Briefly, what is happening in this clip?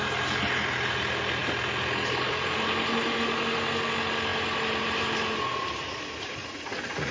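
Mahindra 595 tractor's diesel engine running steadily while the hydraulic tipper trailer is raised to dump soil.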